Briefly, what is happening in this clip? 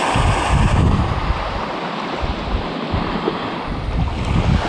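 Small waves breaking and washing up a sandy beach.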